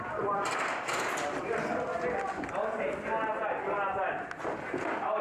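Men's voices talking over one another, unclear and without words that can be made out. A few sharp knocks come about half a second in.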